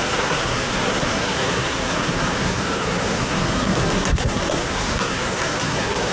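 Steady rain and wind noise of a passing storm, with a brief blast of wind buffeting the microphone about two-thirds of the way through.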